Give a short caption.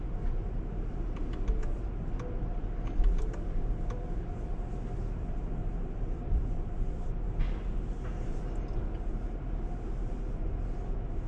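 Automatic tunnel car wash heard from inside the car's cabin: a steady, muffled low rumble of the wash machinery and water hitting the car, with a faint steady whine and occasional knocks.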